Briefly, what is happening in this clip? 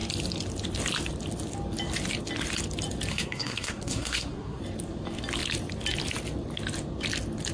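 Bare hands kneading raw chicken pieces in a sour cream and spice marinade in a glass bowl, making soft, irregular wet squelches and small clicks.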